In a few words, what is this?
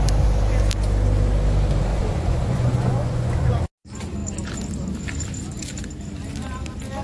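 boat engine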